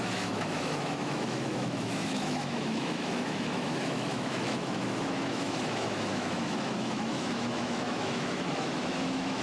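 A pack of stock cars racing around a short oval track, their engines running together in a steady drone with pitch rising and falling as they pass.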